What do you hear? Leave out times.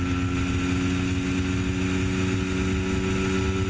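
Kawasaki Ninja 650 parallel-twin engine under way on the road, with wind rushing past the microphone.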